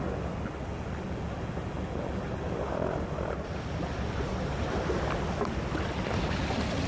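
Wind rumbling on the microphone: a steady noise, with one short sharp click about five and a half seconds in.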